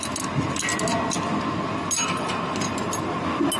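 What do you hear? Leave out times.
Steel ring spanner clinking against hex nuts and the steel plate of a tipping machine's blade mould as the nuts are loosened, in several short clusters of sharp metallic clicks.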